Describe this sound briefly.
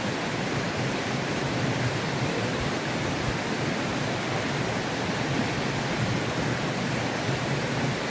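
Steady, even rushing noise, like running water, unchanging throughout.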